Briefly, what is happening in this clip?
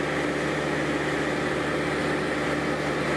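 Light aircraft's engine and propeller droning steadily at cruise, heard from inside the cabin.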